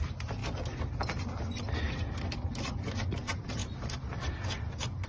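Steel snow-chain links faintly clinking and rattling as they are unhooked by hand from the tyre, in many small irregular clicks over a low background hum.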